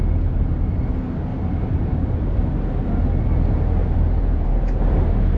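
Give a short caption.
City street traffic noise: a steady low hum of vehicle engines over general street noise.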